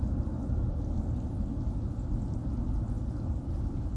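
Steady low rumble of wind on a camera microphone.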